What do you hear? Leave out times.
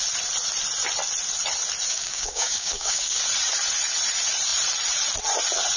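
Sliced onions sizzling in hot mustard oil in a metal kadai, a steady hiss that starts as they hit the oil. Now and then a metal spatula clicks against the pan.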